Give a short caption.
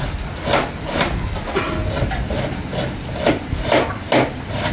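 Knife chopping pancar (chard) greens on a wooden cutting board.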